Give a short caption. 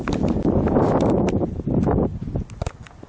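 Outdoor ambience of people talking in the background.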